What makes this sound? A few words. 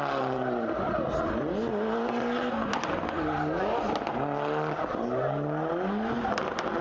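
car engine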